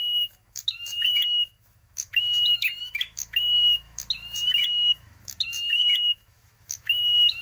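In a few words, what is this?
tailorbird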